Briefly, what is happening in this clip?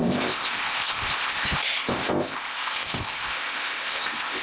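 Hands washing raw pork pieces in a plastic basin of water: splashing and sloshing with short knocks against the plastic.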